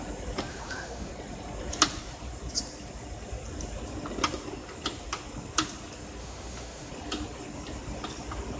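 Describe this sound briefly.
A small hand-turned drill bit scraping and grinding into the plastic of a Canon PG-810 ink cartridge to widen its air vent hole, with irregular clicks and scrapes as it is twisted and the cartridge is handled.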